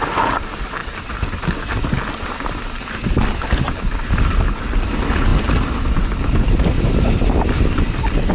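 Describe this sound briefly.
Wind buffeting the microphone over the rolling rumble of mountain-bike tyres on a dirt trail, with frequent knocks and rattles from the bike as it rides over rough ground.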